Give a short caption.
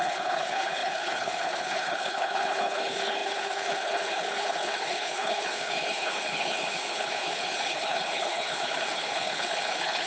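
Electric drill running steadily as the drive of a homemade cue lathe, spinning the shaft while a carpet-knife blade trims a newly glued leather cue tip.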